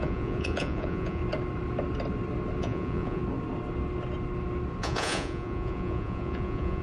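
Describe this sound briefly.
Hand tool change on a Haas Desktop Mill: scattered clicks and ticks of the cutter and holder being handled.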